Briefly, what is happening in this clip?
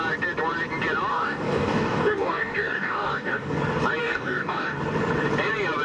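Cab of a moving vehicle at highway speed.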